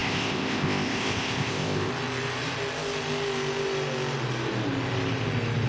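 Grave Digger monster truck's supercharged V8 running hard at high revs, the engine pitch dipping and rising again about two-thirds of the way through.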